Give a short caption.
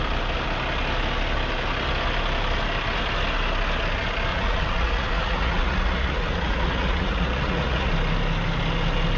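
Large diesel truck engine idling steadily, a low even hum with no revving.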